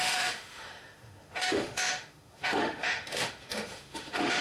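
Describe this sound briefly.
Scattered metallic knocks and clanks from a steel floor jack and jack stand being set under the car.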